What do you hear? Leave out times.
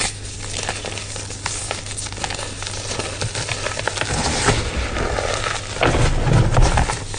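Lumps of reformed gym chalk being crushed and crumbled in the hands over a tub of loose chalk powder: continuous dry crunching and crumbling with many small sharp cracks.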